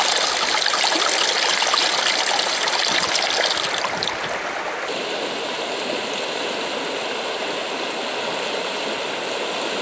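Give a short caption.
Water streaming and splashing over river rocks, with water pouring out of a beached inflatable raft's floor into the shallows.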